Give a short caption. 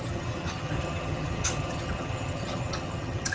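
Sparse soft clicks and wet squishes of shellfish being picked apart and eaten by hand.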